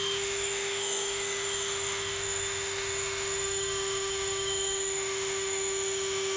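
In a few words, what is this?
rotary tool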